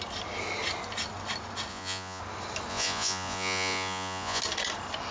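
Folding shovel being unfolded by hand: scattered light metal clicks and scrapes from the blade and hinge, with two sharp clicks a little past halfway and a few more near the end.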